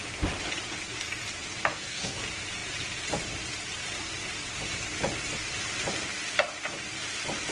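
Turkey bacon and spinach sizzling in a nonstick frying pan, with a wooden spatula knocking and scraping against the pan now and then as they are stirred.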